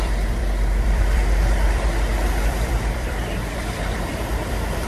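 Wind buffeting the microphone: a steady low rumble with a broad hiss over it.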